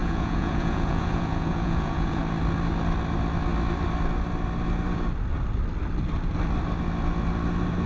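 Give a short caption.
Yamaha RX135 two-stroke single-cylinder motorcycle engine running under way.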